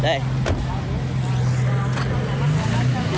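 A motor vehicle's engine running with a steady low hum, its pitch stepping up slightly about two and a half seconds in.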